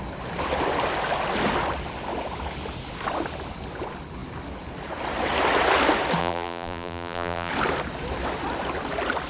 Troulos Beach, Skiathos, Greece - Troulos Bay Beach Skiathos Greece
Waves lapping around my feet. Quite a bit of wind noise but I was in a paradise. Tascam DR-40x
Αποκεντρωμένη Διοίκηση Θεσσαλίας - Στερεάς Ελλάδος, Ελλάς, 24 June, 15:30